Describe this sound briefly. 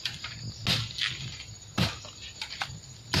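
A blade hacking at bamboo.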